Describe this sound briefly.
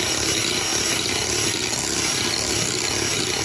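Electric hand mixer starting up.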